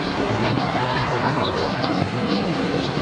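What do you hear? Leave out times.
Outdoor field recording: a steady rushing noise, typical of wind on the microphone.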